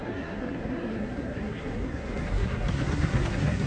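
Ryko Rocket car wash tunnel machinery heard from inside the car: a steady rumble and hiss of spraying water and wash equipment that grows gradually louder.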